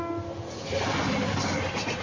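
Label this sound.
passenger train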